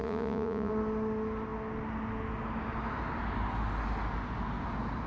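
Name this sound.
road traffic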